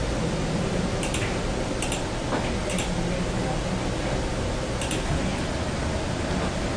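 A handful of faint computer keyboard key clicks, spaced a second or more apart, over near-silent room tone.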